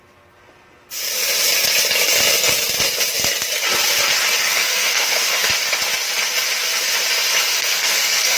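A whole raw chicken hitting hot cooking oil in a pot: a sudden loud sizzle starts about half a second in and carries on as steady frying with crackling and popping.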